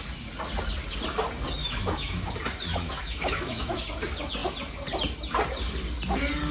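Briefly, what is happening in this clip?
Young chicks peeping repeatedly in short high chirps.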